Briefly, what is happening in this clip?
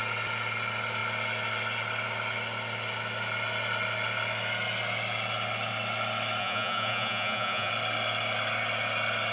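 Komatsu D65 crawler bulldozer's diesel engine running steadily.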